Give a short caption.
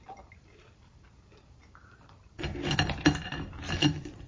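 Crispy rice crackers of an ice cream sandwich cracking and crunching as they are cut with a knife and fork and broken apart by hand, in irregular bursts of sharp crackles.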